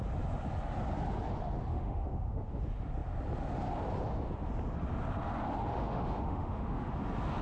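Strong wind buffeting the microphone: a loud, steady, gusty rumble with a hiss over it.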